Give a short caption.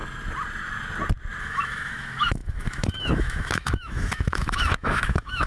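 Brown pelican mouthing the GoPro at close range.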